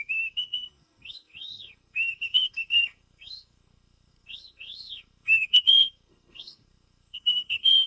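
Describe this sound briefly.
Male cockatiel whistling: a string of clear, short phrases of notes sliding up and down, with brief pauses between them and a few sharper chirps mixed in.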